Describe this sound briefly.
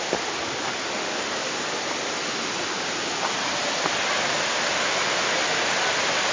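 Small mountain waterfall and stream rushing.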